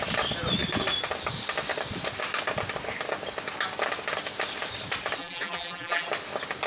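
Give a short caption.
Irregular sharp clicks and crackles throughout, with a bird calling briefly several times.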